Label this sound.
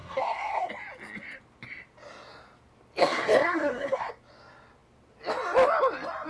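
cat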